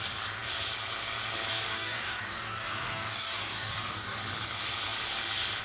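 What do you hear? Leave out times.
Dominator gyroplane's pusher engine and propeller running steadily, with wind rushing past the open cockpit, through a landing approach low over the runway.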